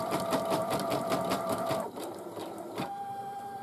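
Singer Futura embroidery machine stitching with rapid, evenly spaced needle strokes that stop about halfway as the wavy line finishes. About three seconds in there is a click, then a steady motor whine as the embroidery arm moves the hoop back to the top.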